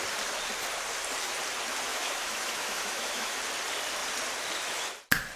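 Steady rushing of a stream's running water. It fades near the end, then a single sharp click, and the sound cuts off to silence.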